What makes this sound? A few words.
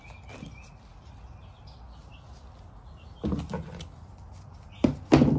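handling noise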